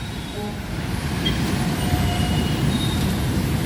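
Road traffic on a wet street: a steady low rumble of vehicles that grows a little louder over the first two seconds.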